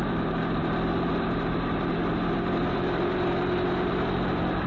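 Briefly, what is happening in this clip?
CFMoto 650MT motorcycle's parallel-twin engine running at a steady road pace, heard through a bike-mounted camera with heavy wind rush.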